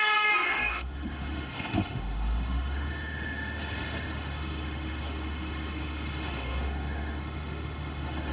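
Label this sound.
garbage truck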